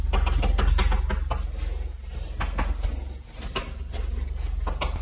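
Writing by hand: a string of short taps and scratchy strokes of the writing tool, over a steady low hum.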